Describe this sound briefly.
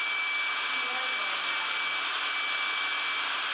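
Electric air-mattress pump running steadily as it inflates the mattress: an even rush of blown air with a thin, steady high whine from the motor.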